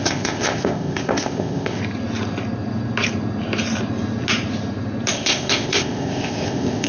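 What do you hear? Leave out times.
Metal spoon clinking and scraping against a bowl while folding flour into thick chocolate brownie batter.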